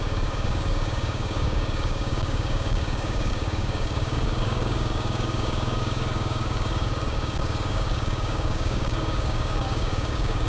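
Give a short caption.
A vehicle engine running steadily at an even pitch over a constant deep rumble.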